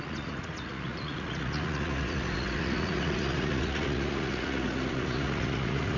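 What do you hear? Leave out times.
Small birds chirping in short, irregular calls over a low outdoor background.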